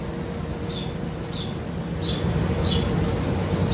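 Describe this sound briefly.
Forest ambience.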